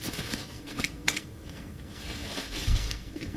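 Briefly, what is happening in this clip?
Small brush scrubbing a toy's plastic-and-metal gear mechanism in a plastic tub to clean off battery residue: scratchy brushing with many light clicks and knocks against the parts and tub.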